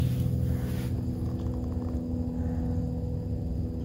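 Steady low mechanical hum, as of a motor running, with a soft hiss in the first second.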